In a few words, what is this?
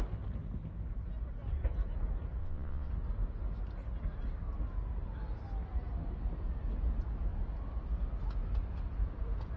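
fireworks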